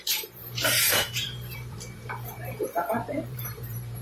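Paper pattern sheets being handled on a worktable: a few short sharp clicks and rustles in the first second, then quieter handling over a steady low electrical hum.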